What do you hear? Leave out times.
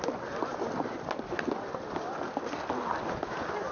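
A horse ridden at pace along a brushy woodland track: hoofbeats and rustling undergrowth, with a few sharp clicks and indistinct voices.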